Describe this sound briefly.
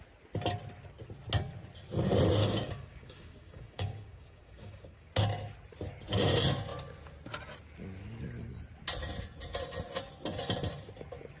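Metal clinks, scrapes and rattles as the wire grille guard and wire handle of a portable propane heater are fitted onto its body: a string of irregular knocks.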